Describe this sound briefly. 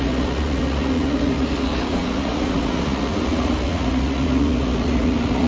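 Interior running noise of a Pune Metro train car as it pulls away from a station: a steady hum with one steady low tone.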